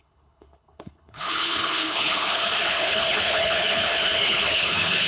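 Cordless drill driving a 100 mm bolt down into a timber base plate, starting about one and a half seconds in. The motor whine slowly sinks in pitch as the bolt goes in deeper.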